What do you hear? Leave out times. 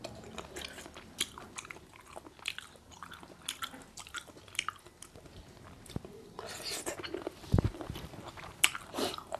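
Close-up mouth sounds of eating a spicy seafood salad of unsoaked instant noodles.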